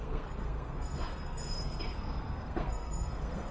Hand-rung bell in Hongik Station Underground, Seoul, South Korea
Seoul, South Korea, 4 December 2016